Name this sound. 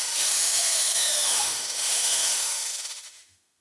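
electric drill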